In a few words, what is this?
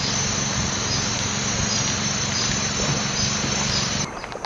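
insects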